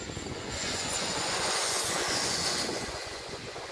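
Airliner flying low overhead on final approach, its engine noise swelling to a peak and then easing off, with a high whine that falls in pitch as it passes.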